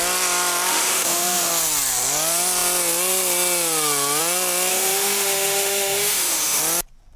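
Small two-stroke top-handle chainsaw carving into a wood log at high revs, its pitch dipping three times as the chain bites and bogs in the cut. The sound stops abruptly near the end.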